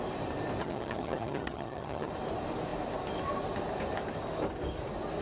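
Hankai Tramway tram car 505 running along the track, heard from inside its cab: a steady rumble of wheels and traction motor, with a few sharp clicks.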